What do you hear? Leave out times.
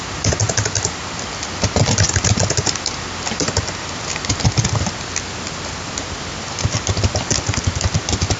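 Computer keyboard being typed on in short, irregular bursts of keystrokes.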